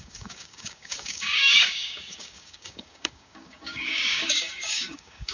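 Two harsh, drawn-out animal calls, one about a second in and another about three and a half seconds in, with faint clicks between.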